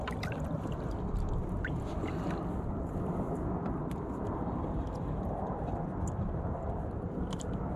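Wind buffeting the microphone, a steady low rumble with a few faint clicks through it.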